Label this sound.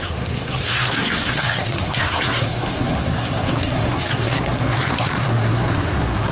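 water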